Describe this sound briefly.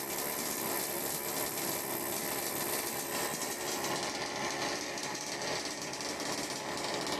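Clone Zenoah QJ 26cc single-cylinder two-stroke gas engine running steadily.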